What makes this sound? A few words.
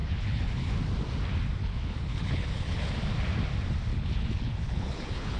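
sea waves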